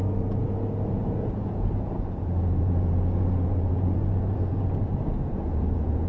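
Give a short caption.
Cabin sound of a 2005 Mini Cooper S (R53) being driven: its supercharged 1.6-litre four-cylinder engine drones low, its pitch rising and falling several times, over steady road and tyre noise.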